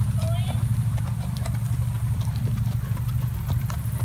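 Horses' hooves on the dirt footing of a riding arena: soft, irregular hoofbeats under a steady low hum.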